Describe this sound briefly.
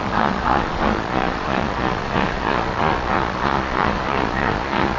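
Steam locomotive working under steam.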